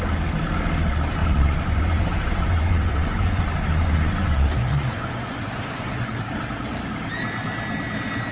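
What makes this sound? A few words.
boat engine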